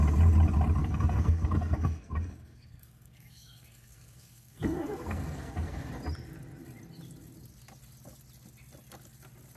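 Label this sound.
engine starter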